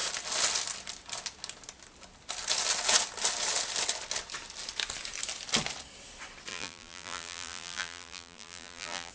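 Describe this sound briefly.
Paper coffee filter crinkling and rustling as it is pulled apart and fitted into a drip coffee maker's filter basket.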